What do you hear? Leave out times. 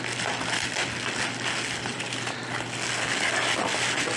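Pink anti-static bubble-wrap bag crinkling and crackling as it is unwrapped and handled.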